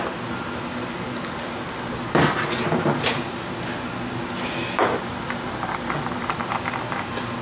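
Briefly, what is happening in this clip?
Four sharp clicks and knocks of small glass nail-product bottles and their brush caps being handled and set down on a desk.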